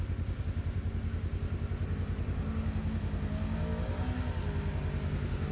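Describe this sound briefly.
Side-by-side UTV engine idling steadily, with the pitch of engines wavering as machines rev.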